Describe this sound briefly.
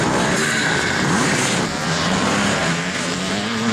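Several vintage twinshock motocross bikes racing, their engines revving up and down in a loud, wavering mix of rising and falling engine notes.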